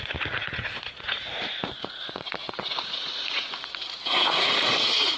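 Irregular crunching and crackling of footsteps and a walked bicycle on packed, icy snow, with a louder rasping stretch about four and a half seconds in.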